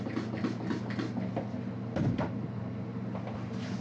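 Marker being wiped off a whiteboard with a tissue, with quick rubbing strokes in the first second and a half. A single loud knock comes about two seconds in, followed by quieter rubbing.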